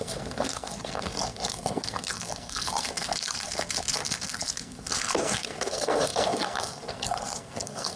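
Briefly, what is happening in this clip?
Close-miked crunching and chewing of cola-flavoured candy: a steady run of crisp bites and mouth crunches.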